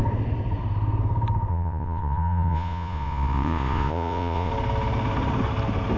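Royal Enfield Himalayan's single-cylinder engine running as the motorcycle rides on, with a steady low pulse. A hiss spreads higher about two and a half seconds in.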